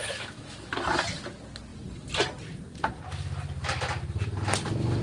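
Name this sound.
cooking pot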